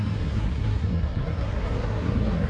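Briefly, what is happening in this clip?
John Deere 8820 combine with a 643 corn head harvesting standing corn.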